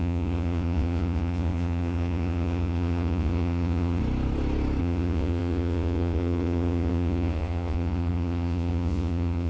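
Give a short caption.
Mondial RX3i Evo's 250 cc single-cylinder engine running under way on a dirt road, with road and wind noise.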